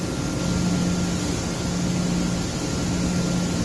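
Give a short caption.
Coffee threshing mill's machinery and dust-extraction fans running.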